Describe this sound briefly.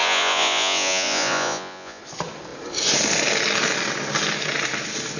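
Two-component (2K) polyurethane assembly foam hissing out of an aerosol can into the gap behind a door frame, in two long spurts with a short pause between, as the can is emptied.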